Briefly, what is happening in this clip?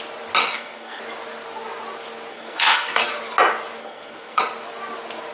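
A metal spoon clinking and scraping against a stainless steel mixing bowl and a glass jar as chopped salad is spooned into the jar. There are about eight separate clinks at uneven intervals.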